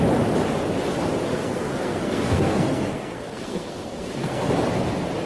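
Wind and sea wash: a steady rushing noise that swells and eases a few times.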